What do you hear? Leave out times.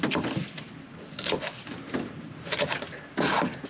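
Kitchen knife chopping vegetables on a cutting board.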